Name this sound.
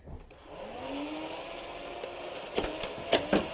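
toy gun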